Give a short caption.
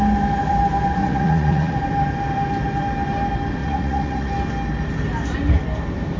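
C651 electric train's traction motor whine falling in pitch as it brakes into the station, holding a steady tone until it stops.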